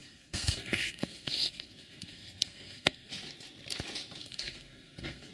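Handling noise from a handheld video camera being swung around and carried: scattered sharp clicks and knocks with rustling, and probably footsteps on the floor.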